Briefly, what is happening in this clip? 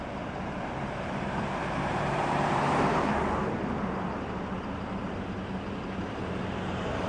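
Diesel bus engines pulling away and passing close by, heard in three separate takes. Each swells to a peak, the first with the engine note rising as it accelerates, and each ends with an abrupt cut. The buses are Arriva Optare Solo single-deckers and an Alexander Dennis Enviro400 double-decker.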